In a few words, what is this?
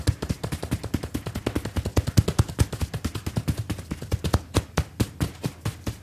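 massage strikes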